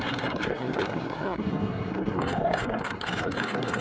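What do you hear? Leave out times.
Rush of wind and big breaking surf.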